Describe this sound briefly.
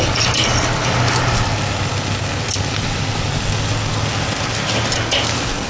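Tomatoes and tomatillos sizzling on a hot charcoal grill grate, with steel tongs clicking against the grate and the vegetables several times as they are turned.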